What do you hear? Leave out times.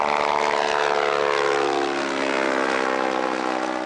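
Propeller engines of vintage aircraft making several low passes, one after another.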